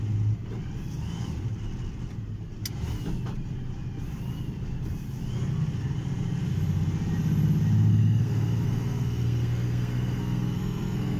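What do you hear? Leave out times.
Vehicle engine and tyre noise while driving along a paved road.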